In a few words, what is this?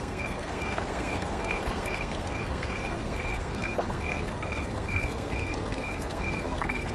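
water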